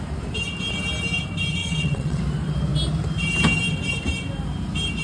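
Street traffic: a steady low rumble of engines, with a high-pitched horn tooting in short blasts four times. A single sharp knock comes about three seconds in.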